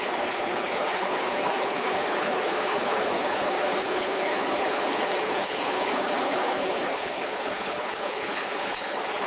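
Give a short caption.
Fish feed processing line machinery running: a loud, steady industrial din of motors and extrusion equipment with several constant humming tones.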